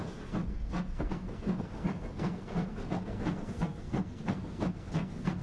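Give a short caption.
Steam train working away with a steady rumble.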